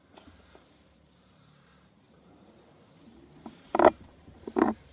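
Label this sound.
insect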